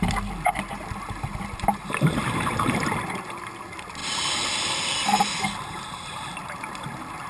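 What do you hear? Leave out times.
Scuba regulator breathing heard underwater.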